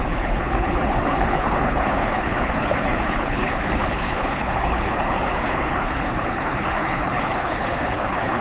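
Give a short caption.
A cricket chirping in a steady, evenly repeated high pulse, over a constant low background hum.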